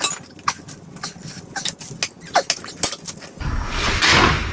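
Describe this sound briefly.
Light metallic clicks and taps from handling a rear brake caliper and hand tools on a 2013 Audi A4 during reassembly.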